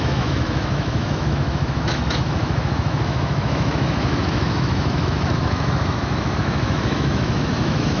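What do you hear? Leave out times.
Steady low rumble of a car driving through city traffic, heard from inside the moving car.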